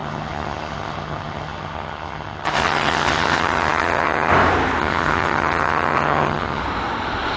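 Audi Q8 TFSI e plug-in hybrid SUV driving by, heard as steady tyre and road noise on a wet road. It jumps louder at a cut about two and a half seconds in, then swells twice as the car drives off.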